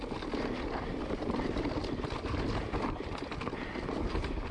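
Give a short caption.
Steady rushing noise of a Decathlon Stilus mountain bike's tyres on a dirt trail at speed, with wind on the microphone.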